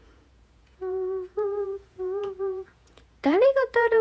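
A young woman humming four short, level notes with closed lips; near the end her voice slides upward into a louder held tone.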